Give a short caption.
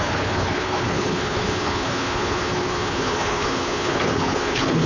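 Doosan crawler excavator's diesel engine running steadily under hydraulic load as it digs and loads soil.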